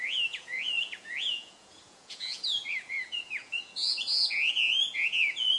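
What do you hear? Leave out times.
Chinese hwamei singing.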